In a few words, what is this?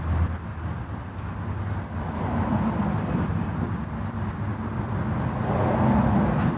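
bird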